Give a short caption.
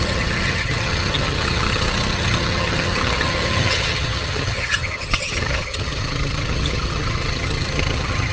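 Go-kart engine running hard, its note rising and falling over and over as the kart accelerates and brakes through the corners, over a steady low rumble.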